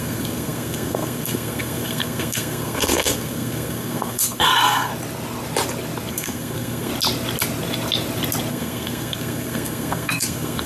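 Close-up eating sounds of a person taking spoonfuls of celery and carrot soup and chewing. Scattered small clicks run through it, with a sharp louder click about four seconds in, followed by a short noisy mouth sound.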